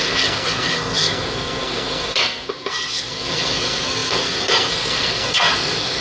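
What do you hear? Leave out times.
Pork cubes frying in melted butter in a stainless steel pot, a steady sizzle.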